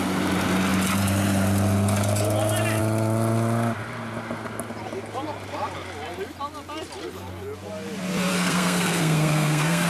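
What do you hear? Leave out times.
Rally cars on a gravel stage, Volvo saloons among them, passing one after another with engines revving hard. The pitch climbs and drops through gear changes and lifts, over loose gravel noise under the tyres. About four loud passes come and go.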